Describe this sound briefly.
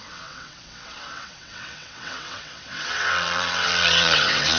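An engine passing by.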